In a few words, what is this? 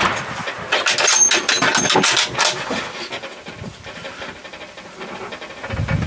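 rifle shot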